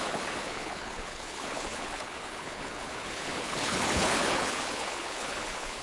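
Surf on a sandy beach: a faint, even wash of waves that swells to a louder surge about four seconds in, then eases back.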